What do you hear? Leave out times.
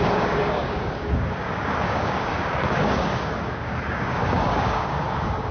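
Highway traffic passing close by.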